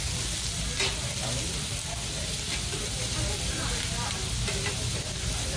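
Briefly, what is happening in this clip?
Raw beef sizzling on a hot Korean barbecue tabletop grill, a steady hiss broken by occasional light clicks, over a steady low hum.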